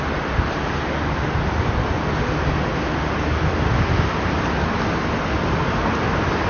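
Steady low rumble of outdoor engine and traffic noise, with no distinct knocks, crashes or falling debris.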